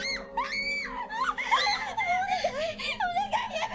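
A woman screaming: two short high shrieks in the first second, then long wavering, sobbing cries. A faint steady drone runs underneath.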